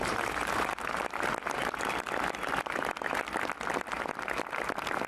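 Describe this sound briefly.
Crowd applauding.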